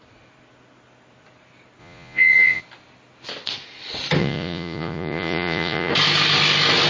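Microwave oven starting up: a single short beep about two seconds in, a couple of clicks, then a steady running hum from about four seconds in. A louder rushing noise joins the hum about six seconds in.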